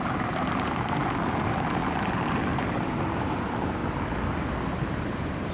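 Steady urban street and traffic noise, a continuous rushing hiss with a few faint ticks.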